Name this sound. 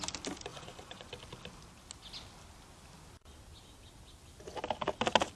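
clicking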